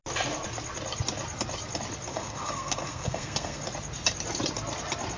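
Wire whisk beating a thick batter in a stainless steel bowl: irregular clicks and scrapes of the wires against the metal. Under it, a steady, evenly pulsed high chirping of insects.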